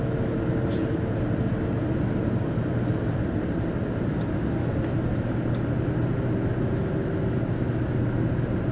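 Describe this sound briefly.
Airliner cabin noise on the approach: a steady drone of jet engines and airflow, with a faint whine that slowly falls in pitch.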